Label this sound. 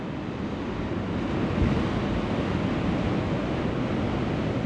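ocean waves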